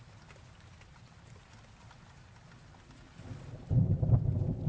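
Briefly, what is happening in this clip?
Heavy rain falling steadily.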